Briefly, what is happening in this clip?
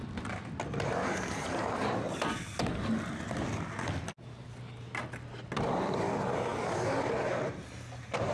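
Skateboard wheels rolling on ramps.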